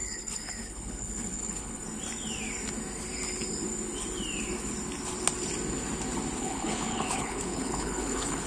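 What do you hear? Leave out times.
Insect chorus at dusk: a steady, high-pitched cricket trill.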